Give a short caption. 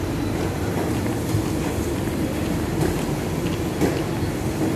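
A Hong Kong tram running along its street tracks close by, over the steady chatter of a busy street-market crowd.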